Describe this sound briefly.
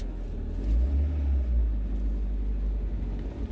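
Van engine being started from inside the cab: keys jangle and click.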